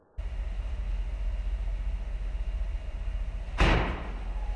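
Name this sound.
vortex cannon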